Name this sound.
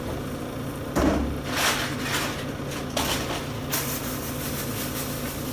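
plastic case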